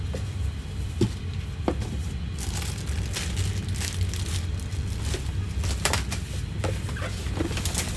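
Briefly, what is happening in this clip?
Rustling and crinkling of a white protective wrapping sheet as it is pulled off a ride-on toy car in its cardboard box, in short irregular rustles. A steady low hum runs underneath.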